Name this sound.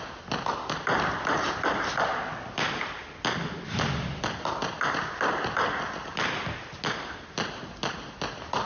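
table tennis ball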